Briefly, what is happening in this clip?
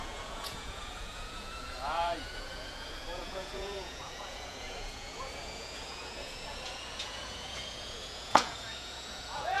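Outdoor beach tennis court ambience with scattered distant voices and a faint tone rising slowly in pitch.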